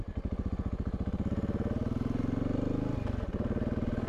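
Dual-sport motorcycle engine pulling away, its firing pulses quickening over the first two seconds as it speeds up. It then runs at steady revs, with a brief dip in revs about three seconds in.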